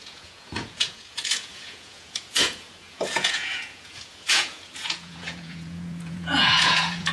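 Steel shovel digging into stony soil: sharp clinks and scrapes as the blade strikes dirt and rocks, two of them loud, about two and a half and four and a half seconds in. A steady low hum comes in just past halfway, with another longer scrape of the shovel about a second later.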